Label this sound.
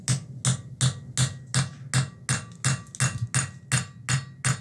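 metal tapping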